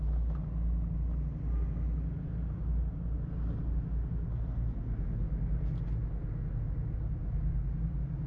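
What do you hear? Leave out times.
City street traffic noise, a steady low rumble.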